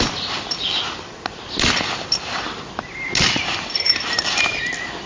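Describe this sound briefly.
Flint being knapped.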